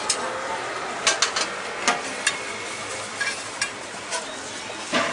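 Hotteok cooking on a griddle: a steady frying hiss with sharp, irregular clicks and taps of metal utensils against the hot plate.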